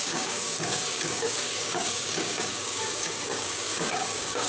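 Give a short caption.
Cut taro stolons sizzling in oil in a stainless-steel kadai while a spatula stirs them, scraping and clicking against the pan.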